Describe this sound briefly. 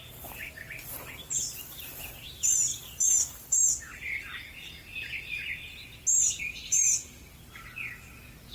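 Dawn chorus of several songbirds. Quick, very high calls in twos and threes repeat often and are the loudest sounds, over busier warbling songs.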